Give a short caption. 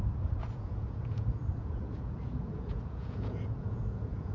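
Steady low outdoor rumble with a few faint, scattered clicks and taps.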